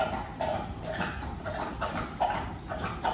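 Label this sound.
dog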